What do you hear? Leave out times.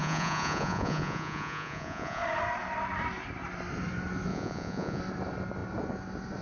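Pickup truck spinning donuts: its engine is held at high, fairly steady revs while the tyres squeal in repeated surges.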